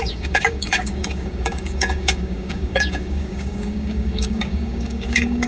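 Wooden chopsticks clinking and scraping against a stainless steel bowl as food is scooped up, a scatter of short sharp clicks over a low steady hum.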